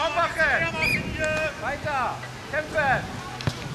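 Children's voices shouting and calling out across a football pitch, several short high-pitched calls one after another. A sharp thud comes at the very start, and a fainter knock comes near the end.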